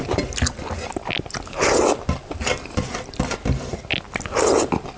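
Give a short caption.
Close-miked eating: chewing with wet mouth clicks and smacks, and fingers mixing rice and dal on a metal plate.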